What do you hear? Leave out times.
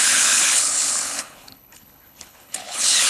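Water spraying hard from a pump-fed spray gun, a loud steady hiss over a low pump hum, in four long spells.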